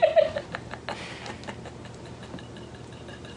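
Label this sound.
laughter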